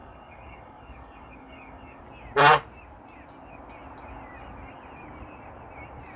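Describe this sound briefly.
Domestic fowl calling in short bursts.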